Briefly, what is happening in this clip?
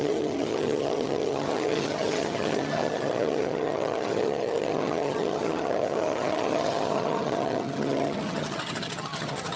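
Mud-bog trucks' engines revving hard as they drive through a mud pit.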